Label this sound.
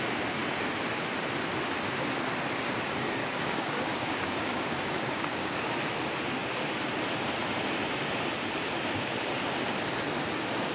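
rushing water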